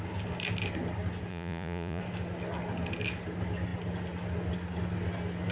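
Fresh coriander being picked over by hand into a steel bowl: faint rustling, with a few light clinks of bangles. Under it runs a steady low hum that stops near the end.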